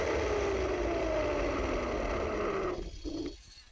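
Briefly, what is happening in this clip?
Zip-line trolley pulleys whining along a steel cable, with rushing wind on the microphone.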